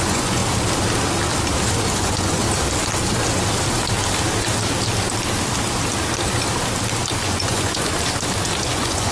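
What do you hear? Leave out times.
Ferret kits eating dry kibble from a ceramic bowl.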